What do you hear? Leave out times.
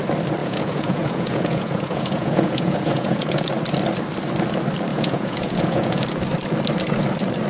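Split wood logs burning in a fireplace: faint crackling with irregular sharp pops over a low, steady rush of flame.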